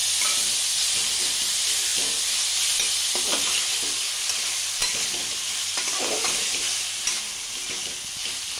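Banana blossom and fried potato sizzling in oil and masala in a metal kadai while a spatula stirs them, scraping and knocking against the pan at irregular moments. The sizzle eases slightly near the end.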